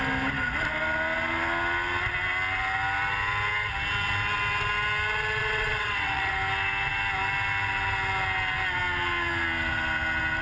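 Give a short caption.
Racing motorcycle engine heard from onboard, accelerating through the gears.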